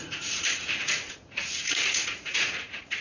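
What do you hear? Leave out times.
Pages of a large, thick Bible being turned by hand: soft paper rustles.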